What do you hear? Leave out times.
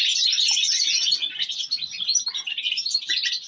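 A group of European goldfinches twittering and chattering in a busy, continuous stream of high tinkling notes.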